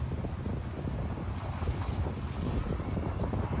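Steady wind rushing over the microphone of a moving motorcycle, mostly a low rumble. The sound cuts out for an instant near the end.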